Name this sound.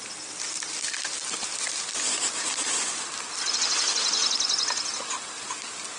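songbird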